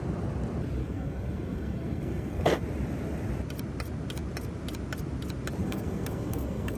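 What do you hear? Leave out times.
A kitchen knife being honed on a steel.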